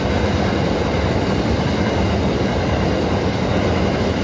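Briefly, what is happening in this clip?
A CBH grain train passing close by.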